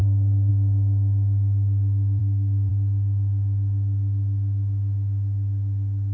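Suspended gong ringing out after a strike: a deep steady hum that slowly fades, its higher overtones dying away within the first few seconds.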